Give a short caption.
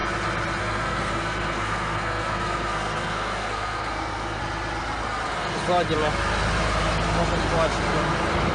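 John Deere 8320R tractor's six-cylinder diesel engine idling steadily, heard from inside the cab.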